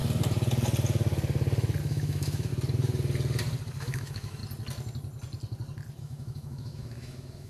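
A motor engine running with a low, steady drone that fades away over the second half.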